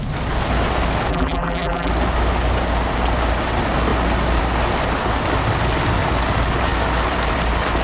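Steady rain falling on the water and on a sailboat's canvas bimini, an even hiss with a low steady rumble underneath.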